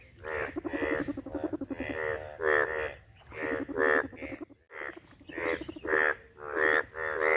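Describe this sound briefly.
A chorus of Indian bullfrogs, breeding males giving their mating calls: many short, rough croaks overlapping in quick succession.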